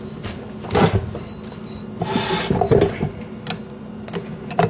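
Hands pulling soft bread dough out of a tipped stainless-steel bowl on a wooden board: a few dull knocks, about a second in, around three seconds and near the end, with a brief scraping rustle just before the second knock, over a faint steady hum.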